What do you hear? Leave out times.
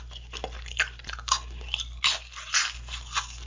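Close-up crunching and chewing of crisp green meringue cookies.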